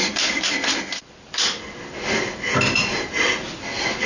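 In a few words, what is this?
handling objects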